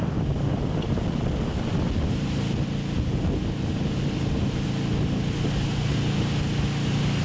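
Motorboat engine running steadily under way, towing a wakeboarder, with wind rushing over the microphone; the engine hum becomes steadier about two seconds in.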